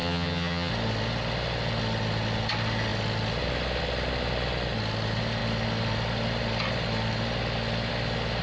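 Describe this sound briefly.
A three-cylinder Kubota diesel engine in a mini excavator running steadily.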